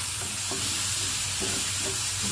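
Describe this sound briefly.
Shallots, garlic, chilies and chicken pieces sizzling as they stir-fry in a honeycomb-textured wok, with a wooden spatula scraping and turning them.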